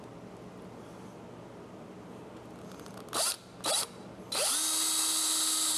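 DeWalt cordless drill with a countersink bit: two short bursts on the trigger a little past halfway, then a steady run from about three-quarters of the way in as it bores a countersunk pilot hole into a wooden board.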